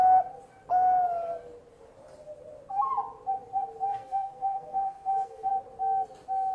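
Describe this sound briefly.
Zebra dove (perkutut Bangkok) cooing: two bursts of rapid, clipped coos, each closing on a longer drawn-out note, with a steadier run of short, evenly spaced coos between them.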